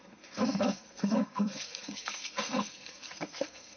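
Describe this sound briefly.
Footsteps crunching and rustling through dry leaf litter and undergrowth, in an uneven walking rhythm.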